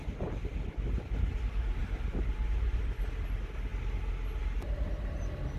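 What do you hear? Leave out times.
Steady low engine rumble of a high-speed ferry under way, with a wash of broad background noise.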